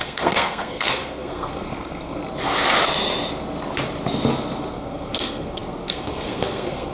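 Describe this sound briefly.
Plastic Lego bricks clicking as they are pressed together and handled, with pieces tapped down on a wooden table.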